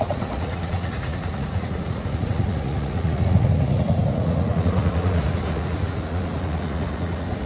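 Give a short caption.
Long freight train of double-deck car-transporter wagons passing on the main line: a steady rumble and rattle of wheels on rail.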